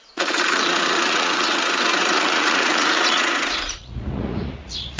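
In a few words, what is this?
tractor engine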